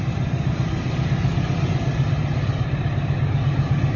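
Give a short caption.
Two CC 201 diesel-electric locomotives pass at the head of a container freight train.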